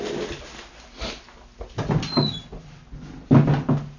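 Knocks and thumps of someone getting up and leaving the room, with animal noises from cats fighting outside and a short high falling chirp a little past halfway.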